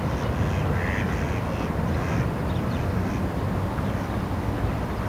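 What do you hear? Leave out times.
Ducks quacking and other birds calling, over a steady low rumble.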